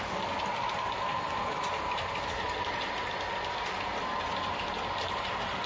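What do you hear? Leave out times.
H0-scale model train running along the track.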